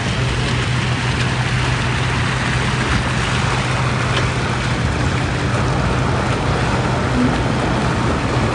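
Steady hiss of splashing water, with a faint low hum underneath.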